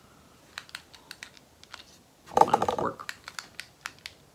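Soft scattered clicks and taps from hands handling the recording device, with one brief louder burst of sound about two and a half seconds in.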